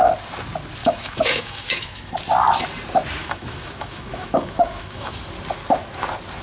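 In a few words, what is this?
chicken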